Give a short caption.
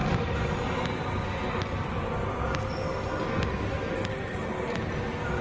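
Basketballs bouncing on a hardwood gym floor: irregular sharp bounces echoing in a large gym.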